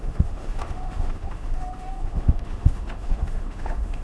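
Footsteps on a hard path, an irregular series of low thuds, with people's voices faint in the background.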